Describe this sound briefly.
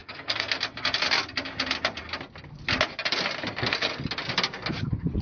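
Steel anchor chain clinking and rattling in uneven bursts as it is hauled up hand over hand over the bow of an aluminium boat.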